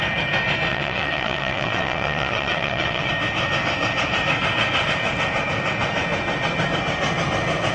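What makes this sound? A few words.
crossing bell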